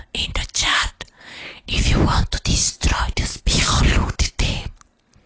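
A woman whispering and making breathy mouth sounds right into a microphone, ASMR-style, in a run of short loud bursts that stop about four and a half seconds in.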